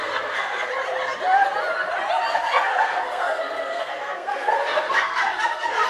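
A large group of people laughing together, many voices overlapping; it cuts off abruptly at the end.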